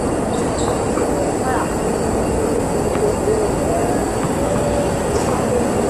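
Tennis balls struck by rackets in a rally: a few sharp pocks, the clearest about halfway through, over a steady background rumble.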